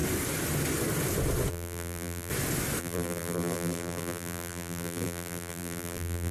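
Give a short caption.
Heavy rain falling steadily, with rolling thunder.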